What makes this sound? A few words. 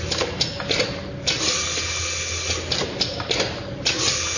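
pneumatic machine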